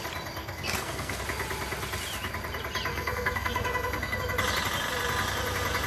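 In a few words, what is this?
rickshaw engine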